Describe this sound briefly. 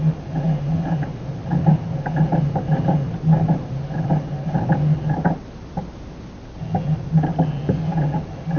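Conventional baitcasting reel being cranked under the load of a hooked amberjack.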